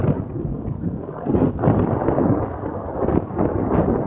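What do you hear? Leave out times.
Wind blasting the microphone of a camera carried in the open at road speed: a loud, rumbling roar that swells and drops irregularly, with frequent sharp buffeting pops.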